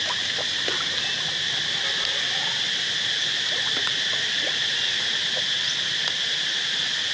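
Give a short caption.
Steady insect chorus, an unbroken high trilling that holds at one level, with a few faint clicks and small chirps over it.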